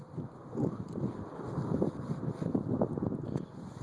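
Wind buffeting the microphone outdoors, a low, uneven rumble that swells and drops irregularly.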